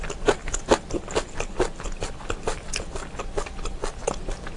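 A person chewing a mouthful of food close to a sensitive microphone, mouth closed: soft wet clicks and smacks, about three a second, irregular.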